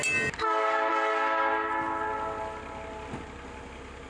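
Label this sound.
crossing bell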